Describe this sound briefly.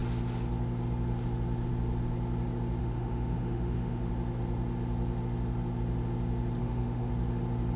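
Microwave oven running on high: a steady electrical hum with a strong low buzz.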